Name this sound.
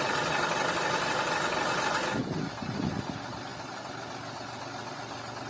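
truck engine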